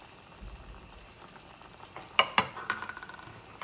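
Creamy yogurt sauce with chicken simmering in a frying pan on medium heat, with a faint sizzle. A little past halfway come two sharp knocks against the pan in quick succession, each followed by a brief ring, and another knock comes near the end.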